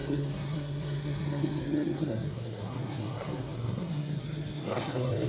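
A steady low motor hum, like an engine running, with a sharp click about four and a half seconds in.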